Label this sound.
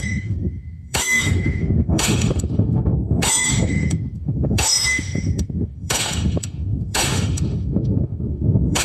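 pistol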